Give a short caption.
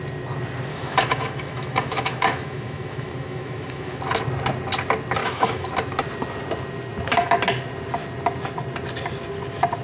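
Small metal clicks and clinks as a bolt is worked by hand into a tight gap in an aluminium spindle mount.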